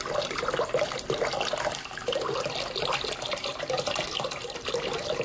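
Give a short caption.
Steady running, splashing water from a small LED-lit submersible fountain pump circulating water in a basin.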